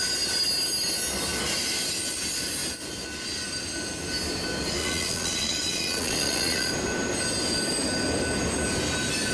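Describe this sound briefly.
BNSF intermodal freight train's cars passing close by, a steady rumble and clatter of wheels on rail. High wheel squeal comes and goes over it.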